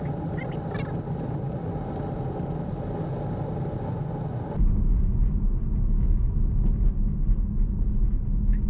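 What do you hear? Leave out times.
Road and tyre noise of a Tesla driving itself on FSD Beta: a steady rumble with no engine sound.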